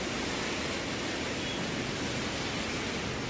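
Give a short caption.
Steady rushing of a river in flood as it pours through the open gates of a barrage and churns below.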